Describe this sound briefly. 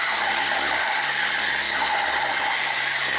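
Belt-driven rotors of a Magnus-effect plane, model rocket tubes spun by an electric motor, running at speed with a quite loud, steady whir and hiss.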